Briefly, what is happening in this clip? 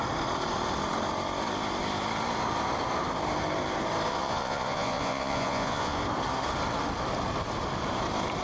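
Off-road motorcycle engine running under load, heard from the rider's own bike, its pitch rising and falling again and again as the throttle opens and closes, over constant wind and riding noise.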